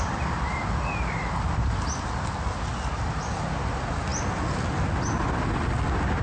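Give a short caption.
A small bird chirping over and over in short, high notes, over a low rumble of wind on the microphone.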